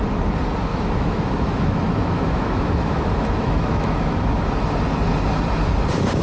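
Steady low rumble of a car driving slowly, engine and tyre noise. About five and a half seconds in, wind starts buffeting the microphone with a hiss and gusty thumps.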